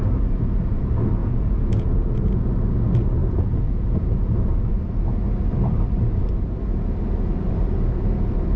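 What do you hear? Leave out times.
A car driving at highway speed, heard from inside the cabin: a steady low rumble of engine and road noise, with a few faint ticks.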